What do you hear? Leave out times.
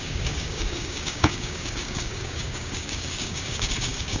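Stone roof roller dragged over a damp earthen roof: faint gritty crunching and scattered small clicks as it rolls.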